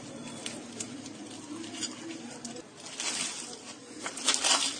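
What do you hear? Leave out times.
Crisp deep-fried momos being pulled apart by hand, the fried dough crackling and crunching in a series of short bursts.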